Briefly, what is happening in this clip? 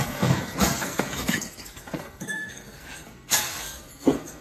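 Glass bottles and shelving rattling and clinking in an earthquake. A dense clatter of knocks comes first.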